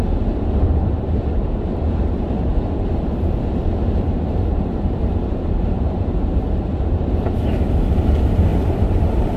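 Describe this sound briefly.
Steady low rumble of tyre and engine noise inside a moving car's cabin on a highway.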